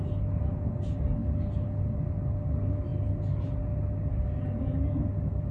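Steady low background rumble with a faint constant hum and a couple of faint soft ticks: room tone.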